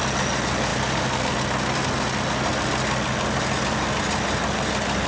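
New Holland BR770A round baler running empty on tractor power, freshly rebuilt with new belts, drive roller and bearings, its belts and rollers turning with a steady mechanical noise. The tractor engine drones steadily underneath.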